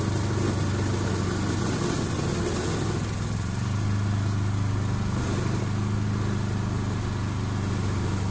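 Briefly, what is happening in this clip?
Ferrari 95RS compact tractor's 40 hp Lombardini diesel engine running steadily while its rear-mounted Alfagri brush shredder cuts through tall cane and weeds.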